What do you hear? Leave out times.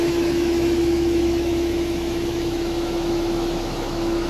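Diesel engine of a road roller running steadily as it drives over the graded earth road, a held drone over a low rumble.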